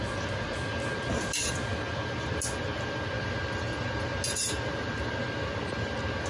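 Metal tongs clinking against a stainless steel pot and bowl while boiled cassava pieces are lifted from one to the other: a few sharp clinks, about a second and a half, two, and four seconds in, over a steady low hum.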